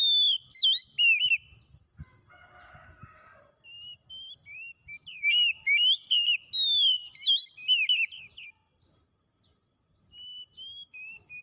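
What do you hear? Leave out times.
Oriental magpie-robin singing.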